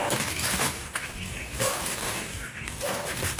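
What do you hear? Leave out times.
Dry maize leaves and stalks rustling and crackling as they are pushed through and bent over by hand, with a few sharp snaps. A few short calls, likely hens, sound in the background.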